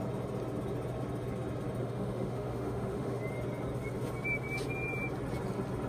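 Poreba TPK80 engine lathe running with a steady mechanical hum while its cross slide is power-fed. A faint high whine comes in about halfway through, rising slightly, and lasts a couple of seconds.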